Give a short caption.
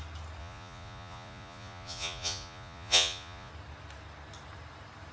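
Scattered light taps and clicks of things being handled on a tabletop.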